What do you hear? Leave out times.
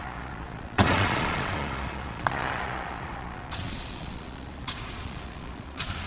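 Ceremonial honour guard stamping boots and working a rifle in drill on a stone floor.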